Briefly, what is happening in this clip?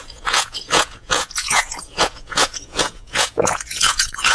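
Close-miked crunching and chewing of ice with pomegranate seeds frozen in it: a dense, continuous run of sharp cracks and crunches, with a few louder bites along the way.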